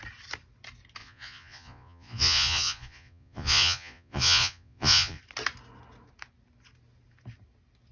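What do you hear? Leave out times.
Paper crafting at a table: cardstock and patterned paper being handled, slid and pressed down, with short rasping strokes of a tape runner laying adhesive. The sounds come in irregular bursts.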